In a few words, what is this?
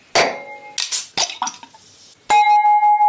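dishes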